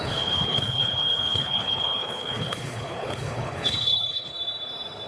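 A basketball bouncing a few times on a hardwood gym floor, echoing in the hall. A steady high-pitched tone runs through it and comes back a little higher about three and a half seconds in.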